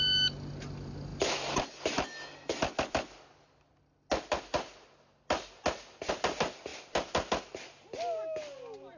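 A shot timer beeps once, then a Canik Rival 9mm pistol fires rapid strings of shots, around twenty in all, with a brief pause about three and a half seconds in. A short call from a voice comes near the end.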